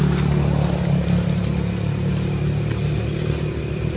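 A motor vehicle engine running steadily, a low even drone.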